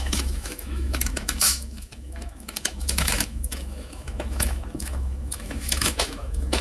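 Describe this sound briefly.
Irregular sharp plastic clicks and snaps as a laptop keyboard and its backing plate are pried and pulled off the palmrest's plastic rivets, over a steady low hum.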